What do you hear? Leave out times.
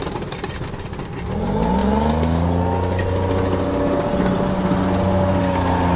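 M113 armoured personnel carrier's Detroit Diesel 6V53 two-stroke V6 diesel running as the tracked vehicle drives.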